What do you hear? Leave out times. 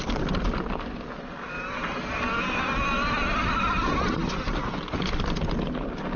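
Sondors e-mountain bike being ridden over a dirt and gravel trail: tyre crunch and rumble with wind on the camera microphone.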